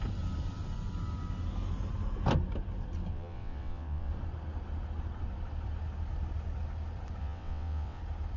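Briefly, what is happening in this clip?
Car driving slowly, heard from inside the cabin: a steady low rumble of engine and tyres.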